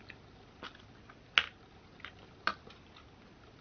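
Metal spoon scooping cherry pie from an aluminium foil pie tin: a handful of sharp, irregular clicks and scrapes of spoon on foil, the loudest about one and a half seconds in.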